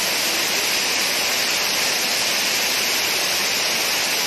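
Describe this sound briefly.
Water pouring over a low concrete weir: a steady, unbroken rush of falling and churning water.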